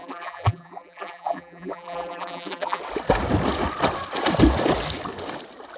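Water gurgling and sloshing around a raft being paddled, with uneven low thumps in the middle.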